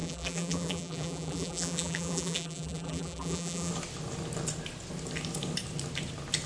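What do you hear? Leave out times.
Cat eating broccoli from a hand.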